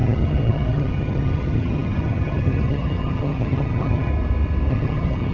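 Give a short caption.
Electric motor of a key-cutting machine running with a steady low hum and a thin whine.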